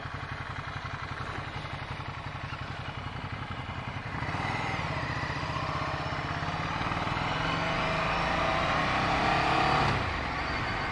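Ducati Scrambler Sixty2's 399 cc air-cooled L-twin running with a regular pulsing beat, then pulling away about four and a half seconds in, its pitch climbing as it accelerates before easing off near the end.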